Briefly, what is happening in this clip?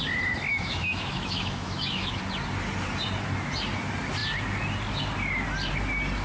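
Small birds chirping, with many short, quick calls scattered throughout, over a faint steady low hum.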